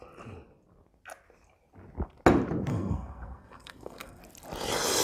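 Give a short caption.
Close-miked eating sounds: wet chewing and lip smacks throughout.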